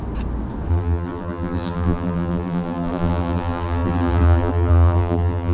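Wind rushing over the microphone with a low rumble of tyres on the road while riding a Sailnovo folding e-bike. It grows steadily louder over the few seconds.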